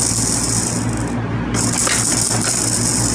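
A plastic stadium cup shaken as a rattle, something loose inside it rattling, in two spells of shaking with a short pause between.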